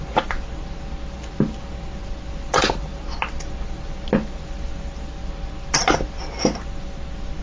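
Sriracha sauce squeezed from a plastic squeeze bottle into a small ceramic bowl: a string of short squirts and soft clicks, the loudest about three seconds in and again about six seconds in.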